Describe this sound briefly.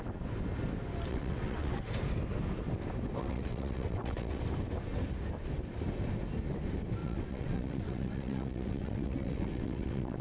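Passenger train running, heard from aboard beside the coach: a steady rumble of wheels on the rails with a clickety-clack over the rail joints.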